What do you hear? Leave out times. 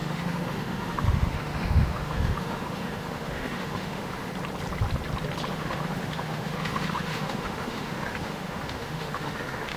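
Thick curry bubbling and popping in a large kadai over a wood fire, a steady patter of small pops.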